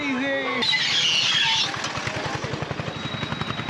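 A small vehicle engine running close by with a rapid, even put-put pulse, heard in busy street traffic; voices are heard in the first second, and there is a short hissing burst about a second in.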